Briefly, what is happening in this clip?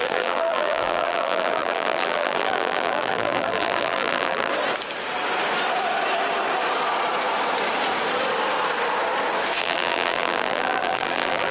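Steady ice-rink ambience of a hockey game in play: crowd murmur and indistinct voices over the noise of play on the ice.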